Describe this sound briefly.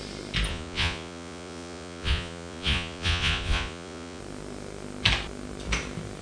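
Keys being typed on the Thomson TO9 computer's keyboard: faint, irregular clicks, some single and some in quick clusters.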